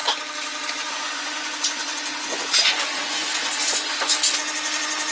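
Notched wooden sticks clicking, knocking and rubbing together as they are fitted by hand into a small log-cabin frame: several sharp wooden clicks, the loudest about two and a half seconds in, over a steady low hum.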